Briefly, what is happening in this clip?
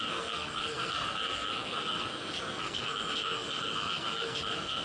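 Dense chorus of many frogs calling together: a steady mass of rapid, pulsing croaks at a higher and a lower pitch.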